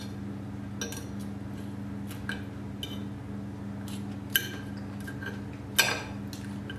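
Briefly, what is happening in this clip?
Knife and fork clinking and scraping against a ceramic dinner plate while cutting food, in irregular sharp clinks.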